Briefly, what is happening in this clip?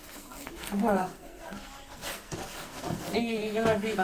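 Speech in short stretches.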